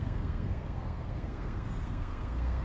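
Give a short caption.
Steady traffic noise heard from a moving motorbike: a low engine and road rumble, with scooters and small trucks passing close by.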